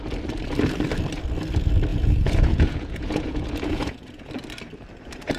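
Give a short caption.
Mountain bike rolling fast down a rocky trail, heard from the rider's camera: tyres rumbling and rattling over rock with wind buffeting the microphone and a steady mechanical buzz from the bike.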